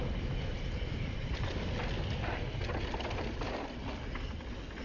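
Mountain bike riding fast down rough dirt singletrack: wind buffeting the microphone under a steady rattle and clatter from the bike, with sharper knocks over bumps through the middle.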